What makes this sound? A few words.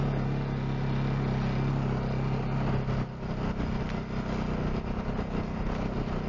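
motorcycle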